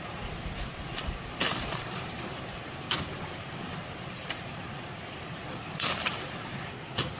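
Six sharp, short knocks or snaps at uneven gaps of about a second, the loudest about six seconds in.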